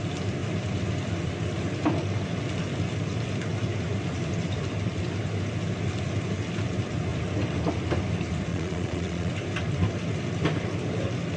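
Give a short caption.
Steady whirring hum of a kitchen range hood fan, with a few sharp clinks of kitchenware.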